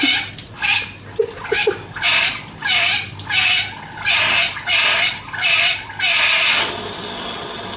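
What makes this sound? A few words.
tyre inflation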